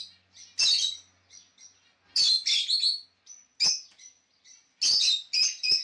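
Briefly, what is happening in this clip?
Lovebirds chattering with sharp, high chirps and squawks.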